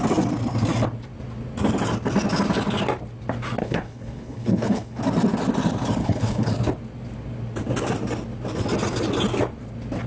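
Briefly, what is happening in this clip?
Flush-cut pull saw trimming protruding walnut corner keys flush with the sides of a mitred wooden box. It makes a series of short rasping strokes in uneven bursts, with brief pauses and a few sharp clicks between cuts.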